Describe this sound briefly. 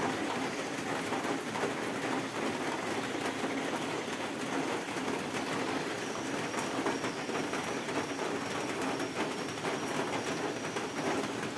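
Steady heavy rain falling on corrugated metal roofing and garden foliage, an even, unbroken downpour.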